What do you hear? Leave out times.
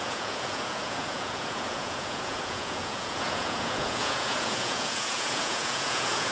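Heavy surf and churning water.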